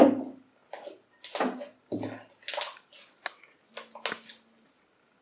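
Freshly activated clear glue slime being squeezed and pulled out of a plastic bowl, making a string of short wet squelches and crackly pops that stop about a second before the end.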